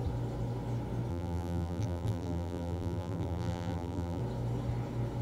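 Silicone basting brush spreading a wet garlic-and-spice marinade paste over raw chicken breasts: faint brushing with a few light taps, over a steady low hum.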